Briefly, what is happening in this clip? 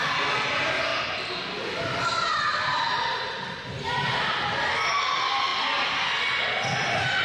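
Indistinct chatter of several voices, echoing in a large sports hall, with balls bouncing on the hard floor now and then.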